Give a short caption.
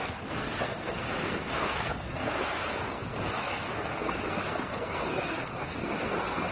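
Water rushing and splashing along the hull of a Yamaha 25 sailboat moving fast under sail, with wind buffeting the microphone.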